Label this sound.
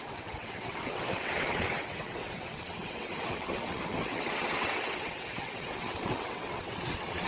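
sea waves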